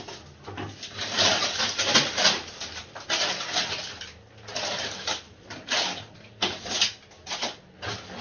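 Rustling and crinkling of a paper shopping bag and plastic packaging being rummaged through, in irregular bouts with short pauses.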